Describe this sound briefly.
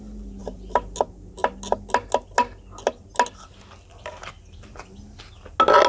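Steel kickstart gears, shaft and return spring of a Honda Tact AB07 engine clinking and clicking against each other and the aluminium crankcase as they are fitted by hand.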